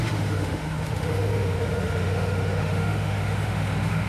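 Off-road vehicle engine running steadily at low revs.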